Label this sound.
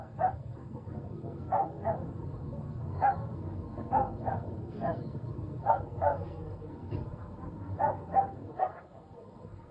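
dog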